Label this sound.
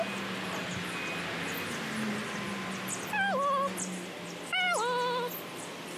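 animal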